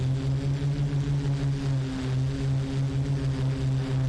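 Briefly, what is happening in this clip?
Multirotor drone's propellers and motors buzzing steadily in flight, a low hum with a fast flutter in its loudness, over a rushing of air on the drone's microphone.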